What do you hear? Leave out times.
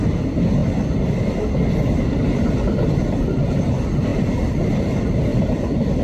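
Class 66 diesel freight locomotive.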